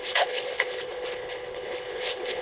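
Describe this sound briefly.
A small paintbrush working finish onto a wooden draw knife handle: faint, irregular light clicks and short brushing scratches, over a steady faint tone.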